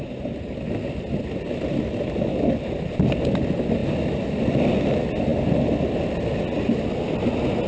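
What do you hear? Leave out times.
Dog sled running along a packed snow trail.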